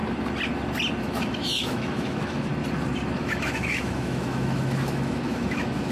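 Female boat-tailed grackle singing: short, sharp, high notes in two loose groups, the first about a second in, with its loudest, higher squeal near two seconds, and the second around four seconds in.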